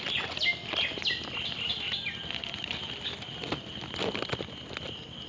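Night outdoor ambience: a steady high-pitched insect trill, a few short chirps in the first half, and scattered rustles of dry leaves and twigs, the loudest about four seconds in.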